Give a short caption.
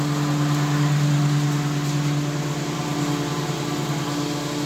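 Walk-behind lawn mower with a Honda 270cc 8.5 hp engine running steadily at constant speed while mowing.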